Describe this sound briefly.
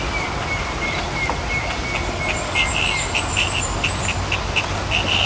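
Natural outdoor ambience with a steady background hiss and thin animal calls.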